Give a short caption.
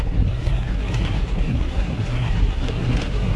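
Rain and hail pelting the car's roof and windshield, heard from inside the moving car as a dense patter of many small ticks, over a steady low hum of the car on the wet road.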